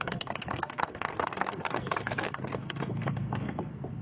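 A small crowd clapping by hand, a fast, dense run of claps that thins out near the end.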